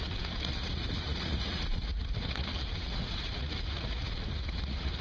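Steady noise of a car driving through heavy rain on flooded roads, heard from inside the car: tyres on the wet road, rain on the body and a constant low rumble.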